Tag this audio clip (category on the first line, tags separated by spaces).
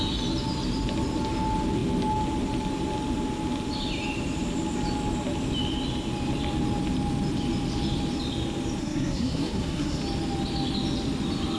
Soundscapes > Nature
modified-soundscape nature alice-holt-forest Dendrophone data-to-sound field-recording soundscape weather-data artistic-intervention natural-soundscape sound-installation raspberry-pi phenological-recording